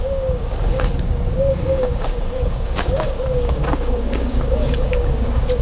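A pigeon cooing in a run of low, wavering notes, over a steady low rumble and a few faint clicks.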